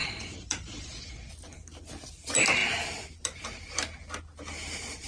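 Small socket wrench working a bolt at a motorcycle's handlebar and lever mount: light, irregular metallic clicks and ticks, the loudest about two and a half seconds in, with brief rustling of a fleece sleeve against the microphone.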